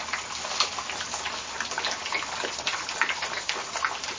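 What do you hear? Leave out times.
A litter of puppies eating dry kibble together from a metal multi-bowl feeder: a steady, dense crunching and clicking of many small bites.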